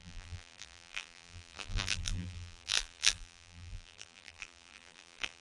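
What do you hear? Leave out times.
Sharp metallic clicks and clacks of a Glock 34 pistol being handled and loaded.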